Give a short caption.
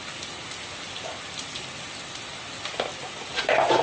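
Spices and chopped vegetables frying in oil in an aluminium pan, a faint steady sizzle, with scattered sharp clicks and knocks of utensils and containers being handled.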